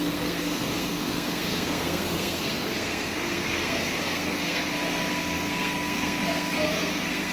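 Steady machinery hum and hiss with a few constant low tones, one of which fades about two and a half seconds in.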